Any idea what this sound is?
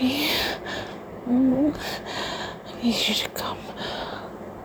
Sound effects > Human sounds and actions
Female encouraging man
Man, talk, woman